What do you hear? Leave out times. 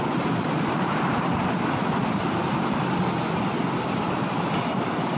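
Insects trilling in one steady high-pitched drone, over a low, even background rumble.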